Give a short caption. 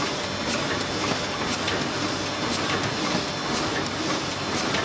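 Bindery machine feeding paper signatures, running with a dense, rapid mechanical clatter.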